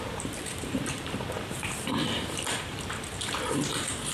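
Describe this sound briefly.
Close-up wet chewing and lip-smacking of a person eating curd rice by hand, mixed with squishing from fingers mashing the soft rice on a banana leaf. The smacks come irregularly, a few louder than the rest.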